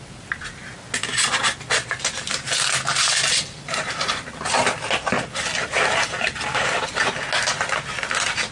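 Packaging of a GoPro Hero 10 Black being handled and pulled apart: irregular crinkling, scraping and sharp clicks. It starts about a second in and stops just before the end.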